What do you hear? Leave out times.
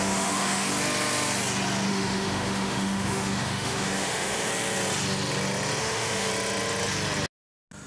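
Stihl FS 56 RC two-stroke gas string trimmer running at high throttle while cutting grass. Its engine pitch repeatedly sags and climbs again as the throttle is eased and squeezed.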